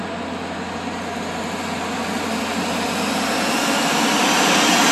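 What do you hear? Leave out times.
Megabus coach running as it pulls away.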